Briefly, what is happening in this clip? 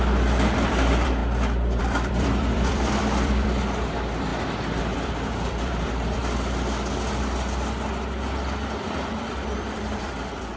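New Holland 655E backhoe loader's diesel engine running as it pushes snow with a straight blade, the sound growing steadily fainter as the machine moves away.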